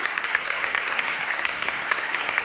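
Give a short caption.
Audience applauding.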